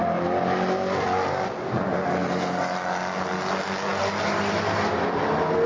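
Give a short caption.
Koenigsegg Agera R's 5.0-litre twin-turbo V8 accelerating hard on track.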